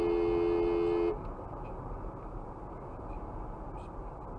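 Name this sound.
car horn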